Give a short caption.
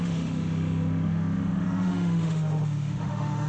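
GT3 race cars driving past at speed, several engine notes overlapping.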